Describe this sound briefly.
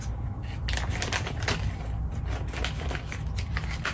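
Packaging being handled and opened: irregular rustling and crinkling with small clicks and crackles.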